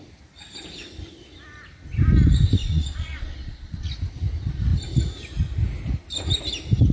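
Wild birds calling, a run of short repeated chirps and some higher thin notes. From about one and a half seconds in, an uneven low rumble on the microphone is louder than the birds.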